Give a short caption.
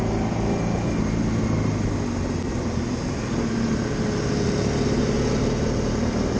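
Motorcycle engine heard from the riding bike, most likely a Honda VFR800X Crossrunner's V4, under a steady rush of wind. The engine pitch rises and falls several times as the bike accelerates and eases off through bends.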